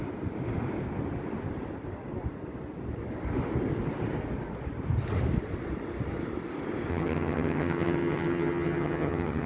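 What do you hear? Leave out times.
Sea waves washing steadily, with wind buffeting the microphone.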